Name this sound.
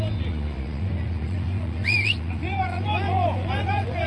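engine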